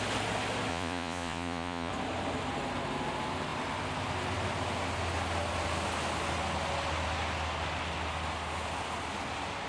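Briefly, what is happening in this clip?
Steady motorway traffic noise: cars passing at speed on a highway, with a constant low rumble.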